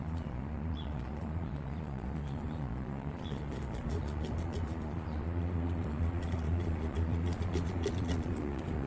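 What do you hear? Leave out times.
A vehicle passing outside.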